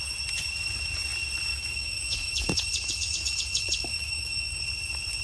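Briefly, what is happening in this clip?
Evening insect chorus: a steady high-pitched drone of crickets, with rapid chirping trills that come and go, over a low background hum.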